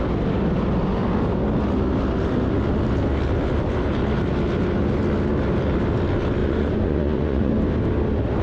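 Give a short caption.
Race UTV's engine running hard, heard from on board.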